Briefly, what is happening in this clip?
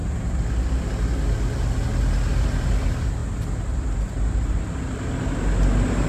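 Car running slowly, heard from inside the cabin: a steady low engine and road rumble, with a faint steady high whine.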